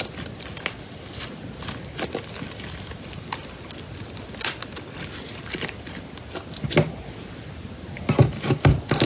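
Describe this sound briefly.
Slime with modelling clay worked into it being kneaded, folded and pressed by hand, giving sticky squishing and crackling sounds.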